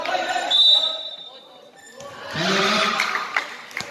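Sounds of a youth basketball game on a concrete court: a basketball bouncing, voices calling out loudly for about a second past the middle, and a brief high squeal about a second in.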